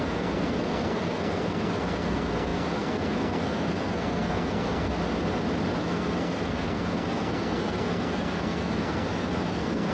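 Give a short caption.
MBTA Green Line light-rail car running along the track, heard from inside the car: a steady rumble and rush of wheels on rail.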